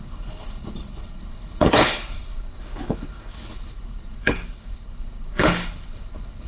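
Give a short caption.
Mallet knocking wooden cross pieces into the through-tenon joints of a hardwood chair frame.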